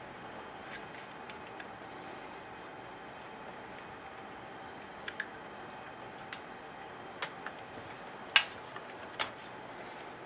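Scattered light clicks and taps of plastic and metal chainsaw parts being handled while the top end of a Husqvarna 350 is stripped to get at the spark plug. A few ticks start about halfway through, with one sharp knock near the end, over a faint steady room hiss.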